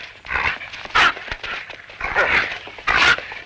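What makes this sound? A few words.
dog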